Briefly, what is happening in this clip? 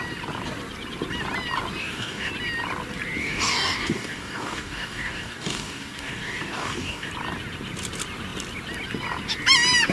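Many wetland birds calling over a swamp at dawn, a dense mix of overlapping calls.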